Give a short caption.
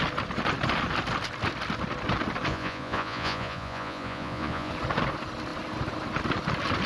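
Wind buffeting the microphone of a camera held out from a moving vehicle, a steady rush with gusty flutter over the vehicle's road noise.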